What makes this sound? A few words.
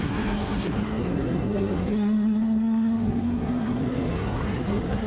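race car engine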